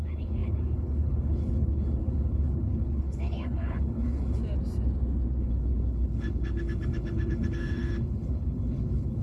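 Steady low road and engine rumble inside a Maruti Suzuki Ciaz driving at highway speed. A vehicle horn sounds for about a second and a half, about six and a half seconds in.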